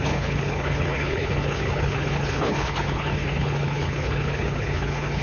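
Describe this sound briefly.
Diesel engine of a 2018 Hitachi ZX170W wheeled excavator running steadily at an even pitch while the boom, arm and bucket are worked.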